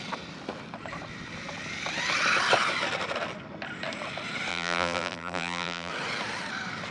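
Small brushed electric motor and gear drive of a 1/16 scale RC drift car (Su Chi Yu 16301, also sold as JJRC Q117E), whining up and down with the throttle, loudest about two and a half seconds in. Its hard drift tires hiss and scrub on the pavement underneath.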